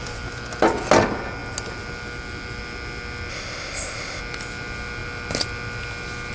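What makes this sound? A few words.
wire crimper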